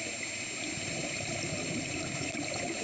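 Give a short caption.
Scuba breathing heard underwater.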